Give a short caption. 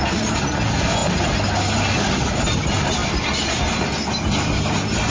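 Hyundai crawler excavator travelling on its steel tracks: the diesel engine runs steadily under a continuous clatter of track links.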